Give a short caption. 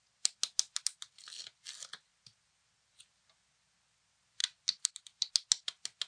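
Lego bricks being snapped together by hand: quick runs of sharp plastic clicks, broken by short silent gaps.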